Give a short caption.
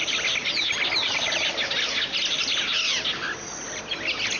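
Mixed wild birdsong.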